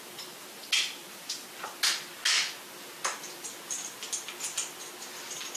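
Kitchen handling noises: a handful of sharp clicks and scrapes, the loudest near the middle, then a run of light quick ticks as a small spice jar of turmeric is handled and shaken over a pot.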